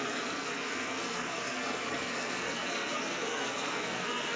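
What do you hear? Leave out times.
Small combined rice mill running while milling rice. It makes a steady, even machine noise with a low hum underneath, its blower pushing bran out through the cyclone.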